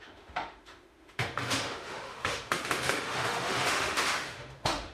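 Metal baking tray being slid into an oven: a few clicks, then clattering and scraping of metal on the oven rack, with a heavier thump about four and a half seconds in as the oven door shuts.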